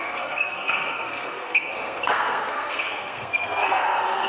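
Badminton shoes squeaking in short, repeated chirps on the court floor as players move, with one sharp smack a little over two seconds in.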